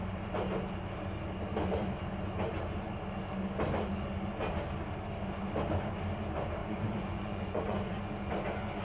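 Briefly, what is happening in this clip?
Single-car diesel railcar running on single track, heard from inside the cab.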